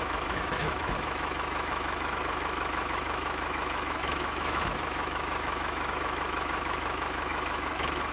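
Tractor engine idling steadily with a fast, even chugging, and a few faint clicks.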